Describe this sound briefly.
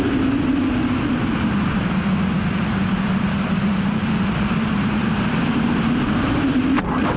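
Onboard sound of a model rocket in flight.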